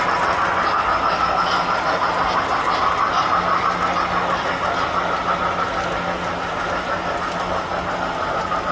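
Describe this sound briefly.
Tinplate model trains running on the layout's track, a steady whir of electric motors and rolling wheels.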